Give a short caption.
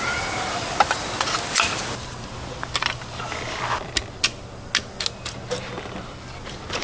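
Sharp, irregular clicks and cracks of small sticks of wood being split and worked with a knife.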